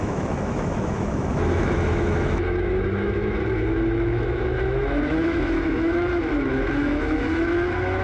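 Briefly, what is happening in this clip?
Steady rush of wind over a land speed streamliner for the first two thirds.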